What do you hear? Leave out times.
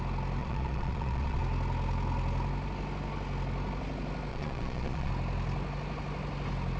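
Diesel engines of a JCB 3DX backhoe loader and a tractor bogged in mud, running together as a steady low drone whose note shifts a few times.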